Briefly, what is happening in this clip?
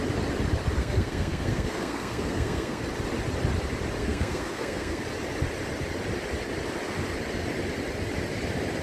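Foroglio waterfall plunging onto rocks: a steady, even rush of falling water and spray.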